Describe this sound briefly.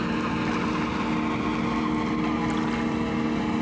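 Electric motors and propellers of a radio-controlled Hughes H-4 Hercules scale model in flight, a steady multi-toned drone that holds its pitch, with low wind rumble on the microphone.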